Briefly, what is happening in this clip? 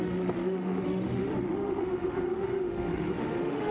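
UTV race engines running hard at high revs, the pitch wavering and dipping briefly several times before climbing again.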